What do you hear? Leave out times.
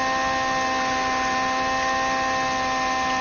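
Steady electrical hum of the egg incubator.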